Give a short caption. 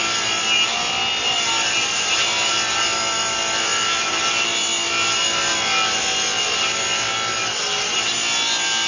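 Table saw ripping a long board along its fence.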